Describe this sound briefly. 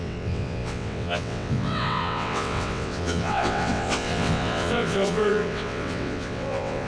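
Indoor badminton hall.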